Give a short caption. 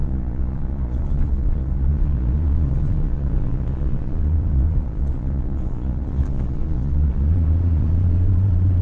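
A car driving, with a steady low rumble of engine and road noise that swells and eases, and a few faint clicks and knocks.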